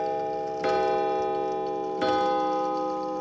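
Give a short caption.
Antique Sessions mantel clock striking the hour.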